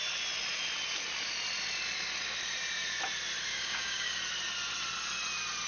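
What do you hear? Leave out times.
Power miter saw running and cutting a walnut board to length.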